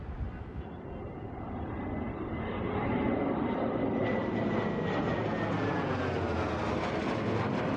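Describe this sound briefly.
Mikoyan MiG-29 fighter's twin turbofan jet engines making a display pass.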